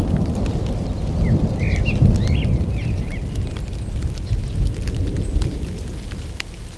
Das Nasse Dreieck (The Wet Triangle), wildlife and the distant city in a secluded green space, once part of the Berlin Wall, Berlin, Germany - Spatial thunder, crackly rain, evening blackbirds
Deutschland, 11 March 2021